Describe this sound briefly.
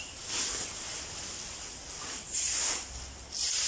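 Dry fallen leaves and a plastic garbage bag rustling and crackling as leaves are gathered up by hand and bagged.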